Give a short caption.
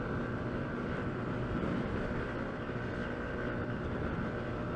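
Motor scooter's engine running steadily at cruising speed, its hum even throughout, with wind rushing over the microphone.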